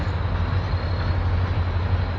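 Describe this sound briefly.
Diesel locomotive running in a rail yard with a steady low drone and a faint high whine.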